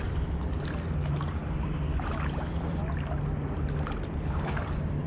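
Water sloshing and lapping around a wading angler's legs, over a steady low rumble, with a few faint short ticks.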